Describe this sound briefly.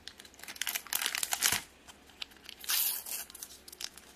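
Plastic bread wrapper being torn open by hand.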